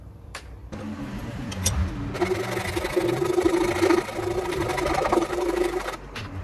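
Small hand saw cutting through a piece of wooden axe handle clamped in a vise. A few light knocks come first, then a steady, gritty run of sawing from about two seconds in, which stops briefly near the end.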